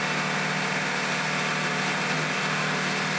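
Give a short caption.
Alligator HD400LR-H heavy-duty bandsaw, with a 34 mm blade, running through a cut in metal stock. It makes a loud, steady, even machine noise: a low motor hum under the higher sound of the blade cutting.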